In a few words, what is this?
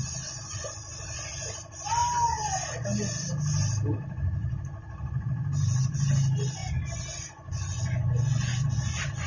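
spray gun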